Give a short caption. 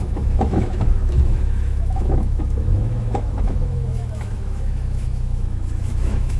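Suzuki Jimny's engine heard from inside the cabin.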